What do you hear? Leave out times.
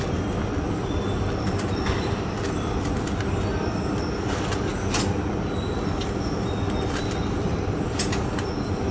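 Steady low hum of a metro station interior.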